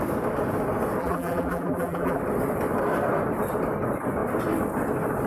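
Steady mechanical running noise from an automatic dual-head soldering machine and the factory around it, swelling briefly about two and a half seconds in.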